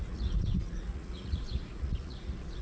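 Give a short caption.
Small birds chirping over and over.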